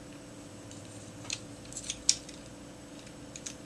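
A few faint, sparse clicks and light taps of a Kenner M.A.S.K. Bullet plastic toy vehicle being turned over in the hands, the sharpest a little past the middle, over a faint steady hum.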